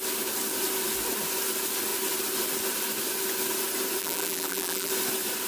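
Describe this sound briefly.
Meat and vegetables sizzling steadily on a round tabletop barbecue grill plate, with a steady low hum underneath and a few light clicks of chopsticks.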